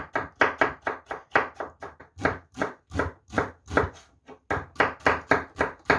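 Kitchen knife chopping on a wooden cutting board: a quick, steady run of strokes, about four a second, as carrot and then onion are cut into thin strips, with a short pause a little past the middle.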